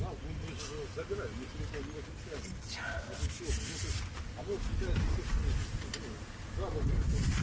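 Strong wind buffeting the microphone in low gusts, strongest near the end, with a plastic bag crinkling as plants are handled.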